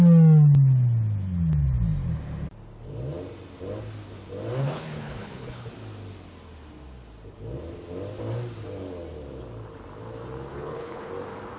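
Honda S2000's four-cylinder engine through a J's Racing FX-PRO 70RS full-titanium exhaust, heard from the cabin: loud at first, its note falls steadily over about two seconds as the car slows after full-throttle acceleration. Then a quieter car engine revs up and down several times as it pulls away, fading.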